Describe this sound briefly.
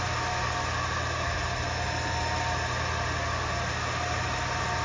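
Atomstack A10 Pro laser engraver running an engraving job: a steady fan hum.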